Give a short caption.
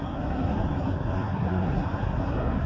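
Semi-truck's diesel engine running steadily as the tractor-trailer maneuvers at low speed to back into a loading dock.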